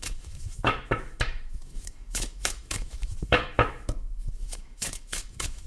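A deck of tarot cards being shuffled by hand, overhand-style: a quick, irregular run of soft card slaps and flicks, several a second.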